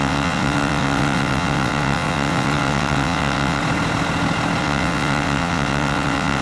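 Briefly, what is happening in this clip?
Scania T500 V8 truck engine running steadily.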